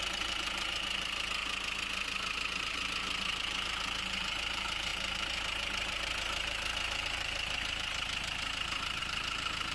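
2000 Hyundai Libero one-ton truck's turbocharged, intercooled diesel engine idling steadily.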